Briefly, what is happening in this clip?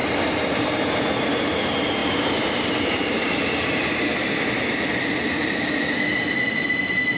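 Algiers Metro train arriving at an underground platform: a steady rumble of wheels on rails.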